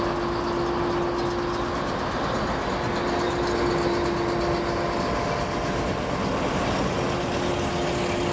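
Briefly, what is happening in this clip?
Gleaner S78 combine running.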